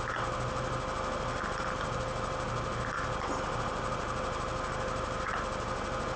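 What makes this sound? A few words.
pipe smoking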